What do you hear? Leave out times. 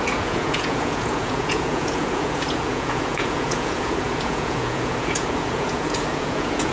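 Eating sounds: fingers working rice on plates and chewing.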